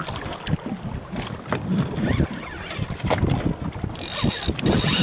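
Wind buffeting the microphone in irregular low gusts on a small boat at sea, with scattered light clicks. About four seconds in, a steady high hiss starts abruptly.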